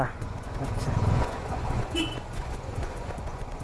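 A vehicle running: a steady low noise of engine and road.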